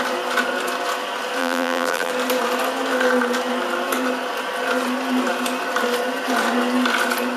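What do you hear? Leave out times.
Sharp EJCP10BJR slow juicer running on carrots: a steady motor hum, with irregular crunching and cracking as the auger crushes the carrot pieces.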